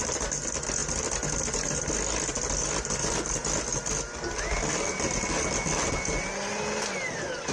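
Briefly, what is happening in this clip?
Electric hand mixer running, its beaters creaming butter and sugar in a stainless steel bowl.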